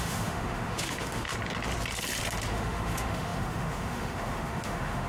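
Expanded clay pebbles (hydroton) poured by hand into a plastic net pot around a plant's roots, rattling and clattering in a few short spells, the busiest about one and a half seconds in, with a low steady rumble underneath.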